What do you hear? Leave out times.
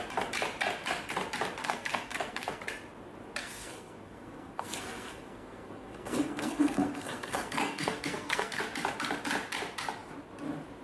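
Wire whisk beating thick, cold-set custard in a stainless steel bowl: fast, rhythmic clicking of the wires against the metal, stopping briefly a few times. The beating breaks up custard that set firm as it cooled into a smooth pouring consistency.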